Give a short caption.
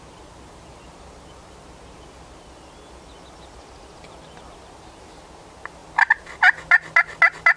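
Wild turkey yelping.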